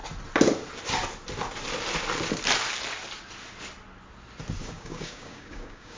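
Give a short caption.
A cardboard shipping case being cut open and handled: scraping and tearing of cardboard and tape, with sharp knocks as the shrink-wrapped card boxes inside are moved and set down.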